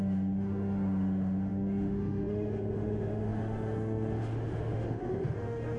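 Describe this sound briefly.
Snowmobile engine running steadily under way.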